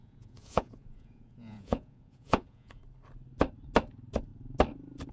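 Cleaver chopping an onion on a wooden cutting board: about ten sharp knocks of the blade hitting the board, spaced out at first and coming quicker in the second half.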